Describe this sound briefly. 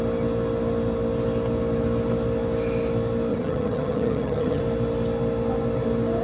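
A steady mechanical hum with fixed tones.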